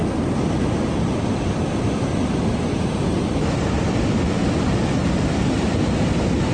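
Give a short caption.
Ocean surf washing onto a sandy beach: a steady, even rush of breaking waves.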